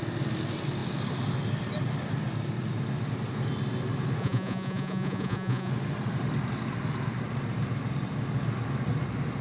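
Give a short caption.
Steady low drone of engines and tyres from inside a moving car following a pack of Harley-Davidson motorcycles in traffic.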